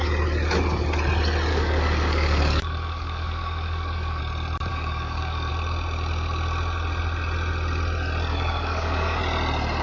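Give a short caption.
Massey Ferguson 7250 tractor's diesel engine running steadily under load as it pulls a mouldboard plough through the soil.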